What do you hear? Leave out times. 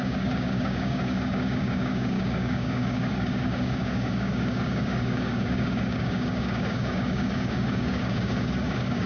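New Holland CS640 combine harvester running steadily while cutting standing wheat: a loud, even drone of engine and threshing machinery with no break.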